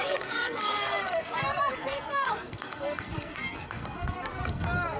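Many high children's voices shouting and calling out over one another during a youth football match, with a few sharp knocks among them.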